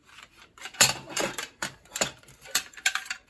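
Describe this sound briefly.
Irregular clicks and clacks of hard plastic as cassette tapes and their cases are handled and the piano-key buttons of a vintage Fisher-Price cassette player are pressed.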